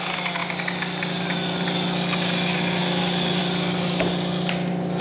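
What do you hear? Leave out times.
Makita electric rotary polisher running with a wool pad buffing a solid surface countertop, a steady motor whine.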